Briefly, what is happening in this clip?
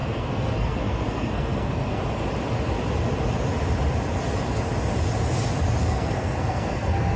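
Shinkansen train running: a steady rumble and rushing noise that grows gradually louder.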